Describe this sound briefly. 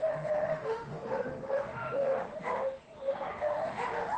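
Dogs barking and yipping, the short barks coming thick and overlapping with no real pause.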